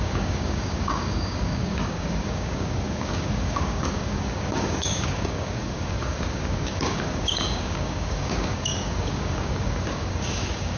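Tennis ball being struck by rackets and bouncing on a hard court during a rally: about eight sharp pops at uneven intervals, some with a short high ring, the loudest nearly five seconds in. A steady low rumble runs underneath.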